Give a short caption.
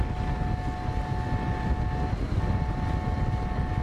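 Wind on the microphone and the rumble of a boat's engine.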